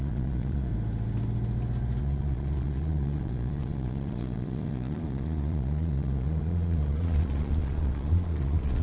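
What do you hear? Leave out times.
Van engine and tyre noise heard from inside the cab on a single-track road. The engine note rises and falls with throttle and gear changes.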